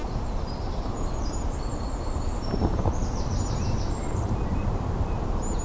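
A sharp click just after the start, then faint songbirds giving high chirps and short descending trills over a low steady rumble.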